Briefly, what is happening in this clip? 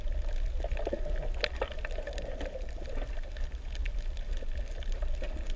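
Underwater sound heard through a submerged camera housing: a steady muffled rush of moving water with a low rumble, dotted with many faint scattered clicks.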